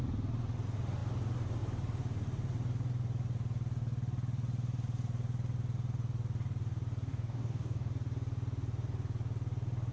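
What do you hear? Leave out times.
ATV engine running steadily at low speed as the quad wades through deep water, with water sloshing and splashing around it.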